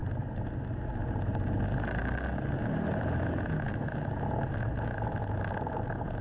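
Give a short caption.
Steyr-Puch Haflinger's air-cooled two-cylinder boxer engine running steadily under load, heard on board while driving on a gravel track, with tyre and rattle noise over the drone.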